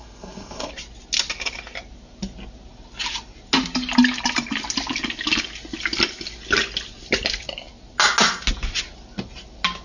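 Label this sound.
pouring water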